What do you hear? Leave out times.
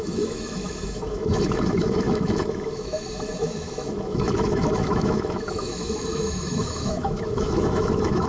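Scuba diver breathing through a regulator underwater.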